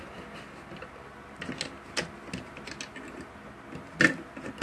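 Scattered light clicks and taps at an uneven pace, the sharpest pair about four seconds in and another near the end.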